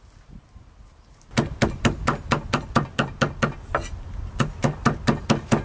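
Cleaver chopping dried red chillies on a wooden chopping block: rapid, even strokes at about five a second. They start about one and a half seconds in, pause briefly in the middle and stop abruptly near the end.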